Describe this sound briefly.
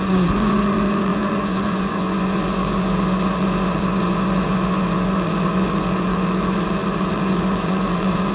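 Honda CBR600 F2's inline-four engine running at steady cruising revs.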